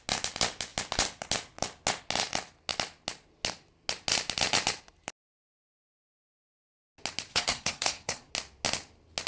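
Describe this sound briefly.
Thumbs of Fury crackling fountain firework burning: a dense, rapid, continuous string of sharp crackling pops.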